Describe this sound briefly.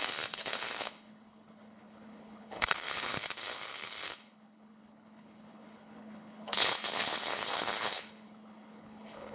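MIG welder laying three tack welds, steel mount ring to steel sheet.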